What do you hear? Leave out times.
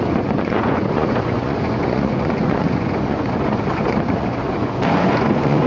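UTV running along a dirt track, a steady engine-and-road din with wind noise on the microphone.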